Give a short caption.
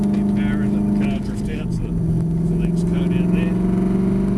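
V8 Aston Martin Vantage engine heard from inside the cabin, pulling hard on track. The engine note climbs.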